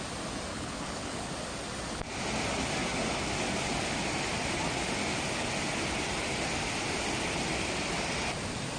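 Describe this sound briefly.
Rushing water of a stream pouring over rocks and a waterfall.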